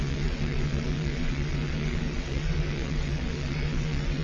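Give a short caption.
Steady electrical hum with an even hiss underneath, unchanging throughout.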